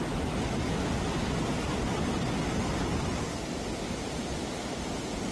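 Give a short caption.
Steady, loud rush of a mountain waterfall and its fast-flowing stream.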